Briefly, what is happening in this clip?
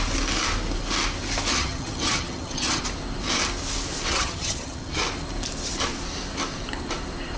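Close-up crunching and chewing of a mouthful of three Pringles potato crisps.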